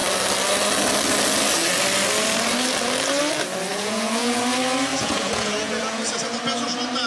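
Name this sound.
race car engine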